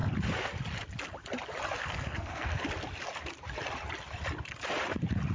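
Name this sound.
water splashing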